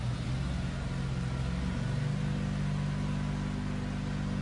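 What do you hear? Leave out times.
Chevrolet 6.0-litre V8 swapped into a Toyota Land Cruiser hardtop, idling steadily just after starting.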